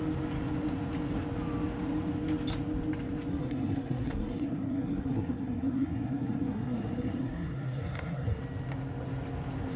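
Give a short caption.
An Airbus A220-300's Pratt & Whitney PW1500G geared turbofan engines running steadily, heard inside the cabin.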